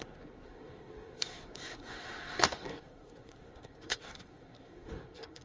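Scattered metallic clicks and clinks of bolts being handled and started by hand into a CVT transmission oil pan, with the sharpest clink about two and a half seconds in.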